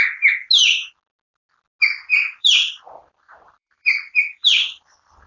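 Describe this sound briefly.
Male cucak ijo mini, a leafbird, singing.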